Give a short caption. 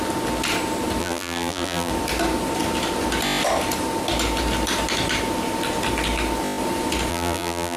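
Computer keyboard typing: irregular, uneven keystrokes and clicks, with a faint steady tone underneath.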